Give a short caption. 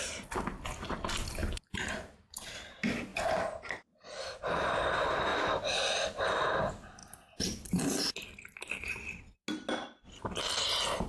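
Close-miked eating sounds of spicy hot pot: slurping saucy food off chopsticks, chewing and sucking with wet mouth clicks, and short breaths blown on hot food, in uneven bursts with pauses between them.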